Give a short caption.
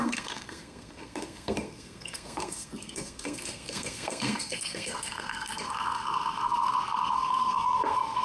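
Vinegar being poured from an upturned plastic bottle into a small glass beaker, running in two spells.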